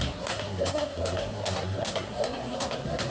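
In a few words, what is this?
skipping rope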